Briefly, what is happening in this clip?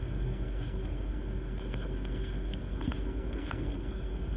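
A stack of paper stickers handled and shuffled by hand.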